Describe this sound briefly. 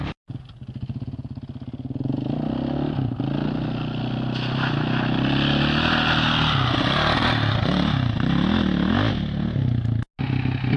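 KTM 525 EXC dirt bike's single-cylinder four-stroke engine being ridden off-road, its pitch rising and falling as the throttle is worked. It starts faint and grows louder as the bike comes nearer, with two brief dropouts in the sound.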